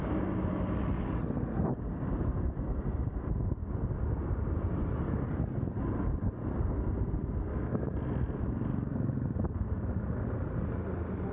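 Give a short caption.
Motorcycle riding along, with a steady rumble of engine and road noise.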